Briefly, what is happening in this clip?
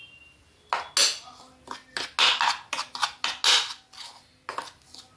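Metal spoon stirring a dry flour and spice mix in a bowl, scraping and clinking against the bowl in a run of short irregular strokes.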